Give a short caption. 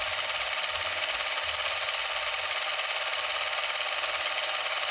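Film projector running: a steady mechanical whirr with hiss and a faint flickering low rumble.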